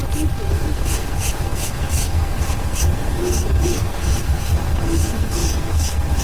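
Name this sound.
razor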